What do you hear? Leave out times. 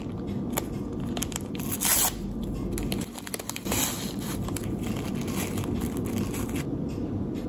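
Flo-through paper tea bag being unfolded and handled, paper crinkling and rustling.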